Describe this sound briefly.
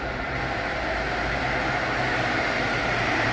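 DB Class 101 electric locomotive hauling a passenger train, rolling in and slowing to a stop, getting louder as it approaches.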